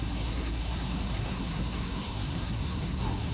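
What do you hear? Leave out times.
2012 Harley-Davidson Seventy-Two Sportster's 1200 cc air-cooled V-twin idling steadily through its stock exhaust, echoing in a concrete parking garage.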